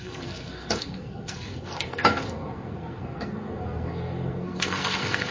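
Water splashing into an aluminium pot as it is poured from a glass jug, with a few light clinks; about four and a half seconds in, a steadier hiss sets in.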